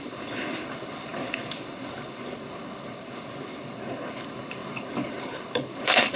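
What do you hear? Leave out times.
Sharp clicks and clinks of small hard objects being handled, such as tools set down on a tying bench.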